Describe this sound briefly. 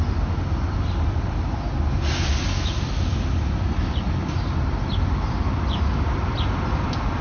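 Outdoor residential street ambience.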